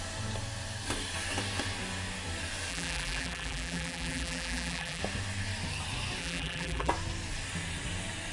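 Pork chops sizzling steadily in a little hot oil in a stainless steel pot as more chops are laid in, with a few light knocks, the sharpest about six and a half seconds in.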